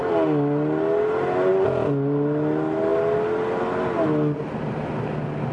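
Alfa Romeo Giulia with a catless, straight-piped exhaust accelerating hard from a standing start, heard from inside the cabin. The engine note climbs and drops back at gear changes about one and a half and four seconds in, then settles to a steady note near the end.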